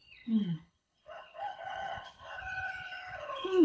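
A long drawn-out bird call in the background, starting about a second in, held steady and falling in pitch near the end.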